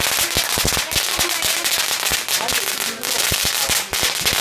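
A string of firecrackers going off at ground level in a rapid, unbroken run of sharp cracks, about eight to ten a second, over a steady crackling hiss.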